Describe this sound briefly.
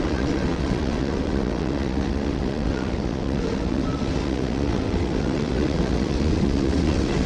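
Freight train rolling steadily past.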